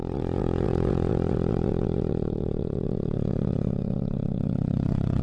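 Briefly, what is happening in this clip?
Motorcycle engine running while riding, its pitch rising and falling, with wind noise on the microphone.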